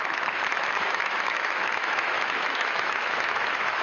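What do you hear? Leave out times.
A large audience of hundreds applauding loudly and steadily, a long, unbroken ovation.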